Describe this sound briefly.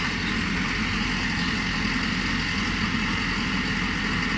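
An engine running steadily.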